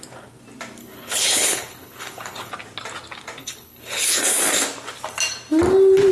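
Close-miked eating of udon noodles: light clicks of chopsticks against a bowl, a short slurp about one and a half seconds in and a longer slurp about four and a half seconds in. Near the end comes a hummed 'mm' of enjoyment, the loudest sound.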